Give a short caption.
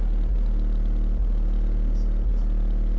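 Car audio subwoofers playing a deep, steady bass drone at extreme volume during an SPL (sound pressure level) demo run.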